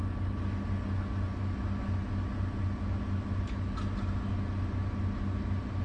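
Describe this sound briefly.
Excavator's diesel engine running steadily, heard from inside the cab.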